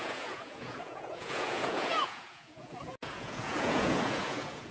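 Waves breaking and washing up a sandy shore, with wind buffeting the microphone. The sound cuts out for an instant about three seconds in, and the surf is louder after it.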